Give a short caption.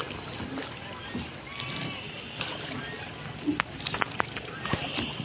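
Water lapping against a small rowboat out on a lake, with scattered sharp knocks and clicks, and people's voices in the background.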